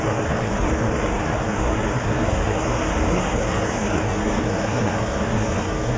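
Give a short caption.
Steady, even roar of ocean surf breaking on the beach, with no pauses or separate events.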